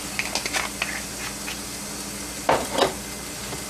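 Pepper being shaken over a frying pan of chicken: a few light clicks and taps, then a sharp knock about two and a half seconds in, with a smaller one just after, as the pepper container is handled and put down.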